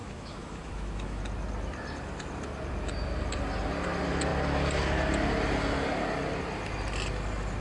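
A motor vehicle passing by on the road: its engine and tyre noise swell up about halfway through, then fade away.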